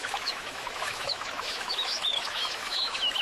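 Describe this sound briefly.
Birdsong over a steady rush of running water.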